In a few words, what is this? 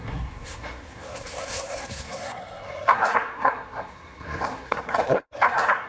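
dog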